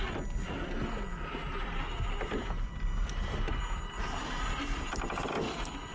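Radio-controlled rock crawler's electric motor and drivetrain whirring as it crawls over rocks, with knocks and clicks of the tyres and chassis on stone. A quick run of clicks comes about four and a half seconds in.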